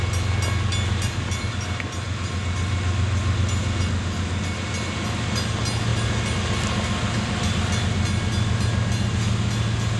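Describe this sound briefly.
CSX GE diesel freight locomotives approaching and passing with a steady low engine rumble and wheels on the rails.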